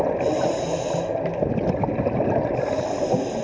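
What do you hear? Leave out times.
Scuba regulator breathing underwater.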